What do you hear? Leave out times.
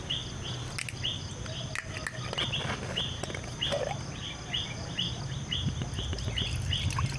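Forest ambience at dusk.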